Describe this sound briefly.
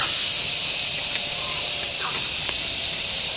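Scattered light knocks and clicks of split bamboo fence slats being handled and tied to a bamboo rail, over a steady high-pitched hiss.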